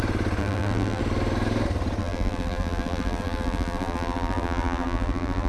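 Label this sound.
motorcycle engine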